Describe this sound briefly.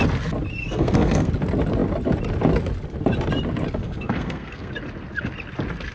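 Footsteps and kayak trolley wheels crunching over a shingle beach, with birds calling over them.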